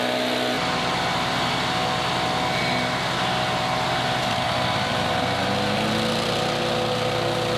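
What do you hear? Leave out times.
Lawn mower engine running steadily under load.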